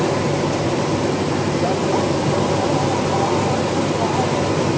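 Cessna 172's engine and propeller running steadily, heard from inside the cabin together with the rush of air around the cockpit, on final approach to the runway.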